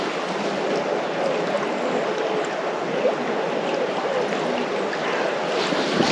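River water running steadily, an even rushing noise. Near the end, louder splashing and scuffing of wading footsteps comes in.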